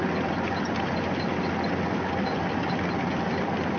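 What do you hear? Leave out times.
Tractor running steadily while it drives a PTO-powered potato digger through the soil, the digger's shaft and gearbox turning without pause. A faint steady whine runs through the dense mechanical noise.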